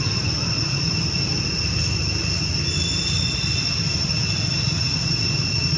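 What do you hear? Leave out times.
Outdoor ambience.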